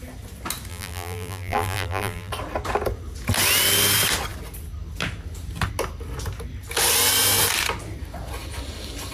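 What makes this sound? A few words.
cordless drill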